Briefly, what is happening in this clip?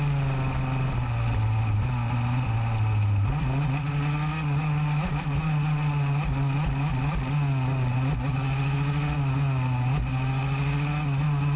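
125cc superkart two-stroke engine at full racing speed, heard onboard, its pitch climbing and dropping with throttle and gear changes.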